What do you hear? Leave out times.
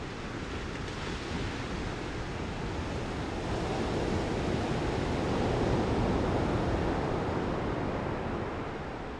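Ocean surf breaking on a sandy beach and against shoreline rocks.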